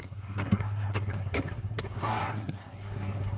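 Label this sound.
elephant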